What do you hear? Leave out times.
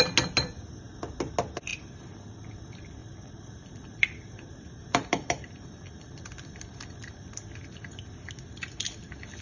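Quail eggs frying in hot oil in a small nonstick pan.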